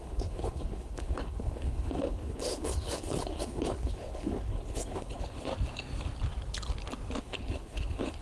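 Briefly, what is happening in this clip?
Close-miked mouth sounds of eating: chewing rice-noodle salad and biting crisp raw vegetables, an irregular run of wet chewing broken by many sharp crunches.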